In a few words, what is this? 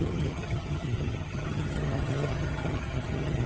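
scooter engine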